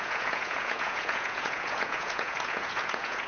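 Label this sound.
applause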